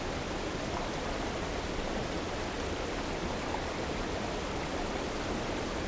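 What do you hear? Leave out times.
Steady rushing of a waterfall and stream.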